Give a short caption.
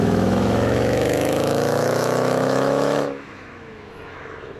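AMG-badged Mercedes-Benz E-Class coupé accelerating hard.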